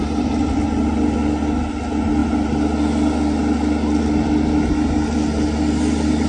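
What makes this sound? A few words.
rice transplanter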